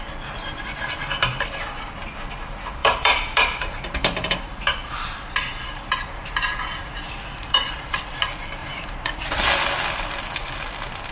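A metal turner scraping and tapping against a stainless steel frying pan as pancake batter is worked, over a faint sizzle of frying. A louder sizzle of frying starts about nine and a half seconds in.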